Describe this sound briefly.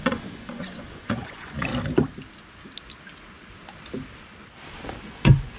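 Canoeing sounds: water splashing and pouring out of a can lifted from the loch, among scattered knocks on the canoe.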